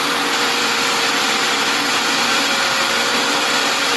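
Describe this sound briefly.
Shop vacuum running steadily, hooked by hose to a long-reach drywall sander.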